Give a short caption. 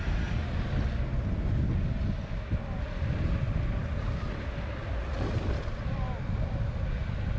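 Wind buffeting the microphone over the steady rumble of an electric skateboard rolling on city pavement.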